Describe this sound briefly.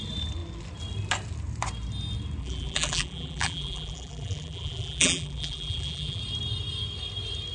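Metal spoon stirring cooked ridge gourd and onion in an aluminium pot, with irregular clinks of the spoon against the pot over a low steady hum.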